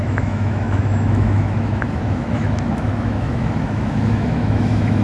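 An engine running steadily at idle: a low, even hum over outdoor background noise.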